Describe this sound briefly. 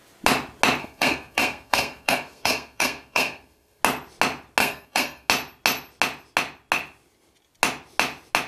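Hand hammer striking red-hot steel on an anvil, drawing out the transition of a forged marking knife's taper. After a nearly quiet start with one faint knock.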